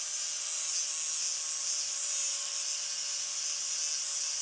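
Electric angle grinder running steadily with its disc held against the end of a PVC pipe, grinding a taper onto the pipe's edge: a constant motor whine under a loud, hissing grind.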